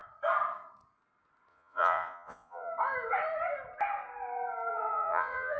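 A small dog barks three short times, then goes into a long howl that wavers and slides up and down in pitch.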